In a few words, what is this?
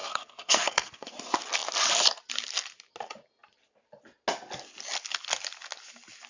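card pack wrapper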